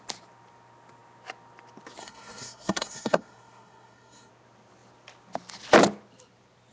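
Handling noise from the recording phone: scattered clicks and knocks, with a loud thump about six seconds in as the phone is moved and its camera covered.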